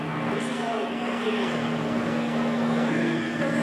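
Several electric floor fans running together: a steady motor hum under a rush of air. A thin higher whine joins about three seconds in.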